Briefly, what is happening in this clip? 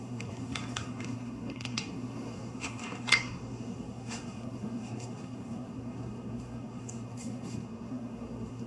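Small handling sounds of hot-glue crafting.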